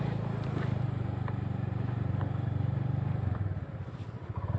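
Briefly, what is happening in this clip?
Motorcycle engine running at a low, steady pitch while riding slowly.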